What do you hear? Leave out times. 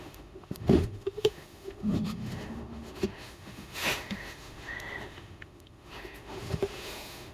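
A white plastic bucket lid being pried at and handled one-handed: scattered sharp knocks and snaps of stiff plastic.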